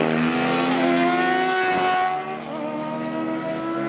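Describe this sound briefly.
Several motorcycles running on a race circuit, their engines revving up and down through the gears as they pass, often more than one at once.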